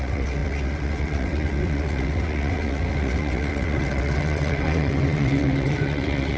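Long-distance passenger train's cars rolling slowly past along the platform: a steady low rumble with a constant hum over it, and a low pitched tone that swells in the middle.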